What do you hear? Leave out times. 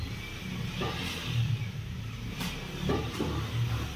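Motorcycle engine running at low speed while the bike is ridden slowly and parked, the engine note rising and falling with the throttle.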